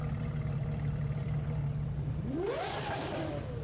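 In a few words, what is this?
car engine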